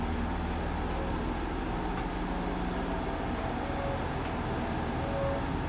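Diesel railcar engine idling with a steady low rumble, heard from inside the passenger car of a KiHa E130 series train standing at the platform.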